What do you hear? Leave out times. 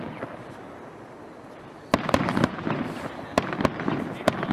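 Aerial fireworks shells bursting in an irregular series of sharp bangs, each trailing off in an echoing rumble.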